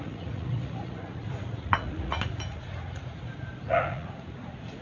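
Light metal clinks from hand tools knocking on a car jack, a few sharp ticks in the middle, and a dog barking once near the end.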